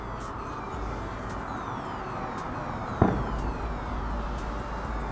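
A distant aerial firework shell bursting once with a sharp boom about two and a half seconds in, over a steady background rumble.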